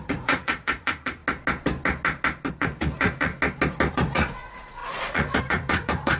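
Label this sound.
hammer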